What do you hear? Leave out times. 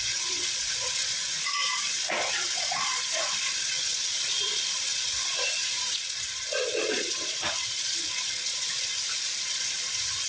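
Onion-tomato masala sizzling steadily as it fries in a clay pot.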